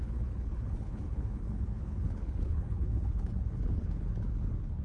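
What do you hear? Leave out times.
Steady low rumble of a car driving on a rain-wet road: engine and tyre noise.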